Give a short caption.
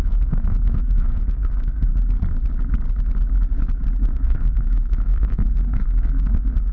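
Steady, loud low rumble of wind buffeting the camera microphone and a knobbly bike tyre rolling over a rough gravel and mud trail.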